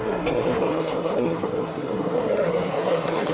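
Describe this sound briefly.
A pack of late model stock cars racing past at full throttle, many V8 engines blending into one loud, steady engine note that swells slightly as the field goes by.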